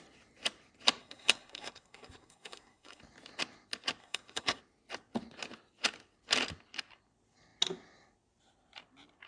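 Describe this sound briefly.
Ratchet wrench with a 10 mm socket clicking in quick, irregular strokes as it loosens a bolt on the airbox housing of a Firman inverter generator.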